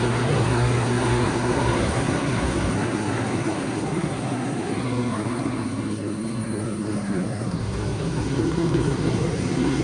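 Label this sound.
diesel generator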